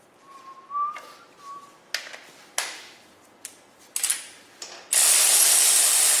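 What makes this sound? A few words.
cordless ratchet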